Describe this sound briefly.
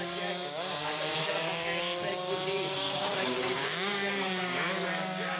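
Two-stroke underbone racing motorcycles pass one after another at full throttle, their high-pitched, buzzing engines rising and falling in pitch as they rev.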